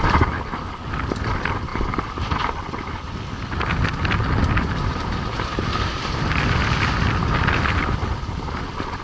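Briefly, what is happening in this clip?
Wind rushing over the microphone of a camera on a moving mountain bike on a downhill dirt trail, with tyre noise on the dirt and the bike rattling over bumps.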